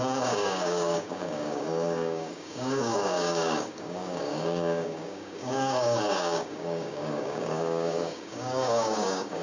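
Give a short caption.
German Shorthaired Pointer puppy snoring in deep sleep.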